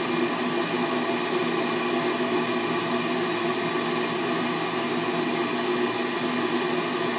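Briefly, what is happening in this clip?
High-efficiency furnace's draft inducer blower running.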